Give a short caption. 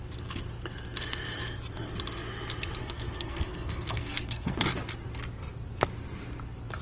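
Small clicks and rattles of wires, plug connectors and chassis parts being handled on an RC crawler build, over a steady low hum.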